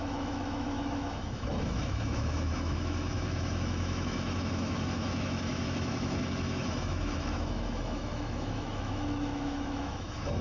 Ferry captains are proud and sad. They
e seamen, but they never set off to new lands. Approximately 2 minutes and 30 seconds from one bank to the other are yet a trip worth taking.
20 July 2010, 15:55